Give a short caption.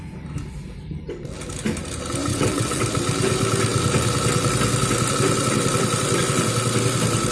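SAHARA sewing machine stitching through cotton cloth in three runs, each winding up and easing off.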